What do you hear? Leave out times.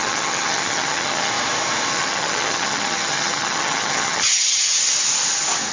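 Steady running noise of a large Kekeisen CNC milling machine.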